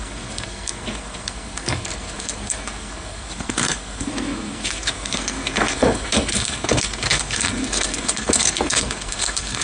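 Small clicks and light rattles of plastic RC-car suspension parts and a metal hex driver being handled and fitted together. A few separate clicks at first, then a busy run of clicking in the second half.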